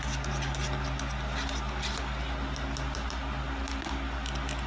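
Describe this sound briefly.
A steady low hum runs throughout.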